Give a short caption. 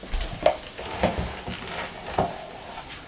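A plastic broom with stiff bristles scuffing and scraping across a wooden floor while a cat grabs and wrestles the broom head: irregular scrapes and taps.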